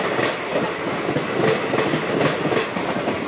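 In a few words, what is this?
train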